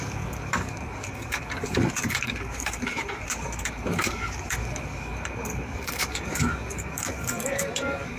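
Scissors snipping through the shells and feelers of big river prawns during cleaning: irregular sharp metallic clicks, roughly one or two a second.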